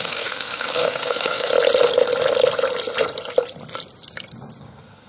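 Vegetable stock poured from a glass jug into a soup maker's non-stick jug of vegetables: a steady splashing stream that thins to a trickle and stops about three and a half seconds in.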